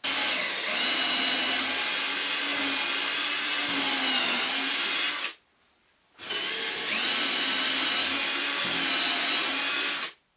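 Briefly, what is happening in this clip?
Ryobi cordless drill boring holes into glued-up pine blocks.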